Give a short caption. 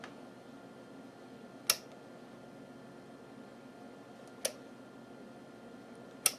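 Detented rotary range switch of an Agilent 11683A range calibrator clicking as it is turned from step to step.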